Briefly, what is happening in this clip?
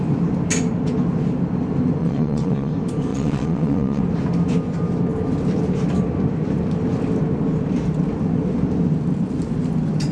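Tram running along street rails, heard from inside the car: a steady low rumble with scattered clicks from the wheels on the track.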